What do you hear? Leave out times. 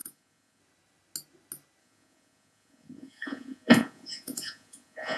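Scattered clicks and taps heard over a video call.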